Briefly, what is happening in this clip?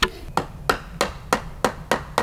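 Hand-tool woodwork on a log: scraping and creaking as a hole is bored by hand, with scattered knocks.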